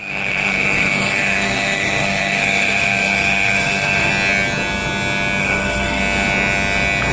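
Cordless electric hair clipper buzzing steadily while cutting hair, with a high whine that eases a little about halfway through.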